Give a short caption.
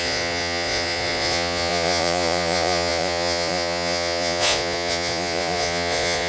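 Film projector running: a steady, fast mechanical clatter over a low hum.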